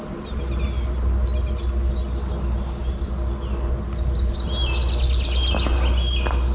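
Songbirds singing, with short chirps and whistled trills, over a steady low rumble that sets in just under half a second in.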